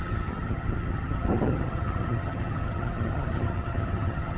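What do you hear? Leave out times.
Interior running noise of a JR West Type 223 electric train in motion: a steady low rumble with a faint steady whine and a few light clicks.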